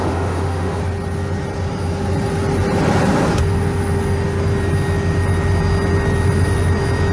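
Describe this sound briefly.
A helicopter's turbine engines and rotor running, heard from inside the cabin.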